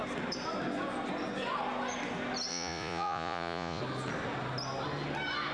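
Dodgeballs bouncing and striking the hardwood gym floor and walls, with players' voices calling out, echoing in a large gymnasium.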